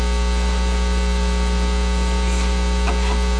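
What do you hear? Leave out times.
Steady electrical mains hum with a few faint, brief clicks.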